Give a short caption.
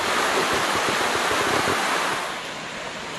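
Shallow creek water rushing over sandstone, a steady noise.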